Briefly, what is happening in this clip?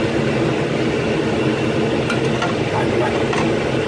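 A steady mechanical hum runs underneath.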